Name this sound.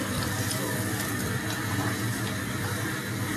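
sizzling butter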